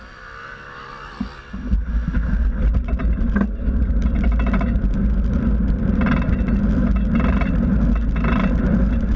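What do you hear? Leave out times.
Wind and road rumble on a bicycle-mounted action camera while riding.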